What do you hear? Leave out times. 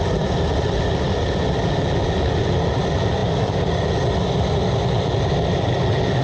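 Waste oil burner firing steadily.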